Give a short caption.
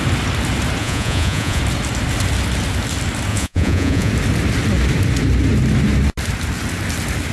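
Outdoor ambience in a heavy snowfall: a steady hiss like light rain over a low, uneven rumble of wind on the microphone.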